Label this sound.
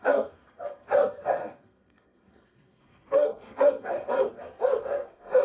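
dog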